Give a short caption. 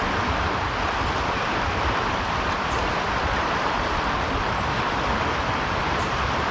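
Steady rushing of flowing river water, with an uneven low wind rumble underneath.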